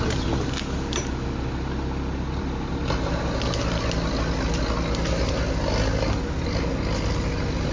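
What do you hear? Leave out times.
Sherp all-terrain vehicle's diesel engine running steadily as it forces its way through dense undergrowth, with many sharp cracks and snaps of branches and twigs breaking against it.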